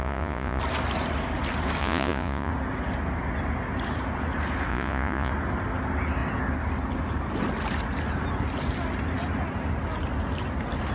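Steady waterfront ambience: a low rumble of wind and choppy water with a faint hum like distant boat engines. Late on there is a brief, faint high chirp.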